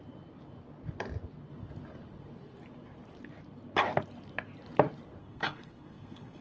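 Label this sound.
spoon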